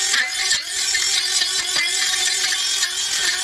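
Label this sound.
power tool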